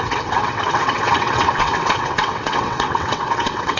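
Audience applauding: many hand claps overlapping in a steady run.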